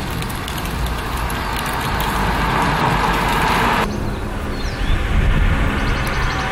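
Lexus IS300 sedan driving by: road and engine noise builds up, cuts off abruptly about four seconds in, then lower engine and road noise grows louder near the end.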